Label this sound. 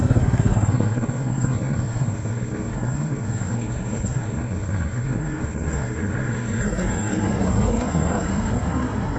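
engine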